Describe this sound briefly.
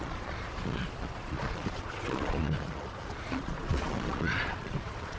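A canoe being pushed past a log in a river: irregular knocks and scrapes of the hull and paddles against wood, with water sloshing and rushing around the boat.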